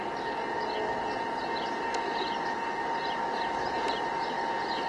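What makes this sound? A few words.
train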